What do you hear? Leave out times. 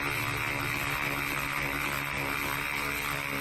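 Milwaukee cordless electric ratchet running steadily as it drives a throttle-body mounting bolt down.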